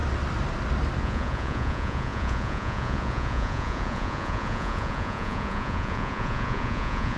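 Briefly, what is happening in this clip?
City street traffic: cars driving on wet asphalt, a steady hiss of tyres with engine rumble underneath.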